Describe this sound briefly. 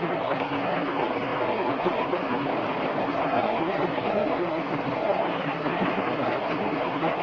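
Shallow stream flowing over rocks: a steady rush of running water.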